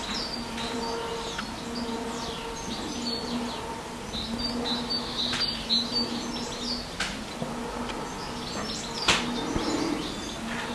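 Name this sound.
birds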